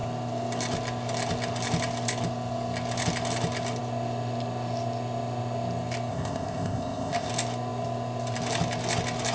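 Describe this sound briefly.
Mid-1950s Singer 211 industrial sewing machine, with a steady hum throughout.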